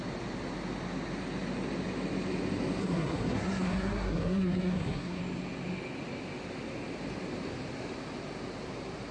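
Steady rush of river rapids over stones. An engine hum rises over it, is loudest about four to five seconds in, and fades out by about six seconds.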